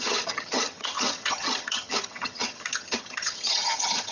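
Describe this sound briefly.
A person chewing a mouthful of jalapeño cheddar potato chips.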